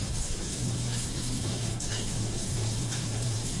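Steady low hum and faint hiss of the recording setup's background noise, with a few faint computer-mouse clicks.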